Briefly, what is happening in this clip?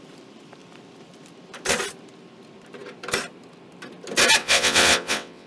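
Hand tools working on the front-end bolts of a 1953 Chevrolet.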